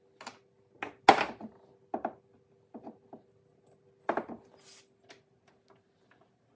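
Metal brake caliper and small parts being handled and set down on a workbench: a series of separate knocks and clinks, the loudest about one and a half seconds in, over a faint steady hum.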